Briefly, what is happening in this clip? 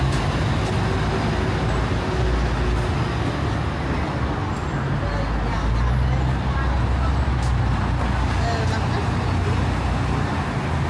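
Busy city street ambience.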